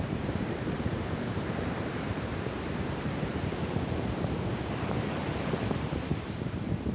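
Ocean surf washing onto a sandy beach, a steady rushing noise, with wind buffeting the microphone as a fluttering rumble underneath.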